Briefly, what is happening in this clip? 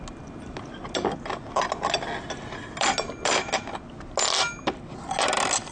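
Cutlery clinking and scraping against dishes during a meal.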